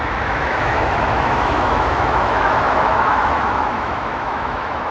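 Road traffic on a dual carriageway, a steady rush of tyre and engine noise that swells as a vehicle passes about halfway through, then eases off.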